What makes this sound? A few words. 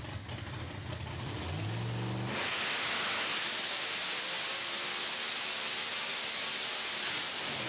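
car engine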